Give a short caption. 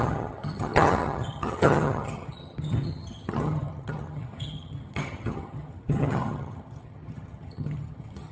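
A squash rally.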